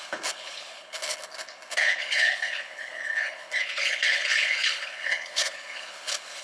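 Wire whisk clinking and scraping against a glass bowl as an egg is beaten, in irregular spurts that start about one and a half seconds in, with a last single clink near the end.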